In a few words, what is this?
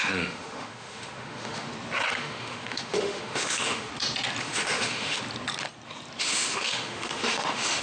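tableware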